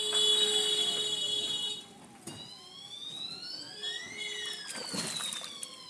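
A siren: a steady tone for about two seconds, then a slow wail that rises in pitch and falls again over about four seconds. A short knock sounds about five seconds in.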